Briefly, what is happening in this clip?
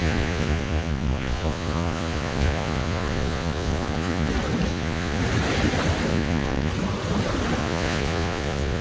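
Sea surf washing against a rocky shore.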